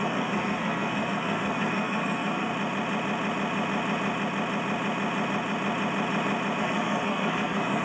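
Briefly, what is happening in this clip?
Simulated diesel engine sound from an RC model truck's sound module, running steadily.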